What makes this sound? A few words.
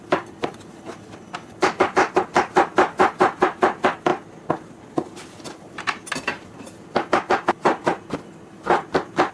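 knife chopping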